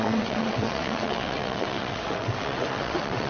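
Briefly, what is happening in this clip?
City street ambience: a steady wash of traffic noise.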